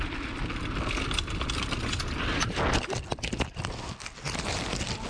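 Mountain bike rattling and clattering over a rocky trail, then a flurry of hard knocks and scrapes from about three seconds in as the bike and rider crash.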